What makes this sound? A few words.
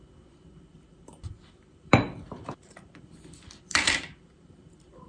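toast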